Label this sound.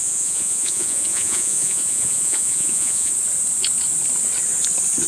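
insects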